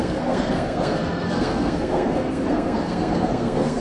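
Steady ambient noise of a busy airport concourse: an even low rumble of building and crowd noise with no clear voices standing out.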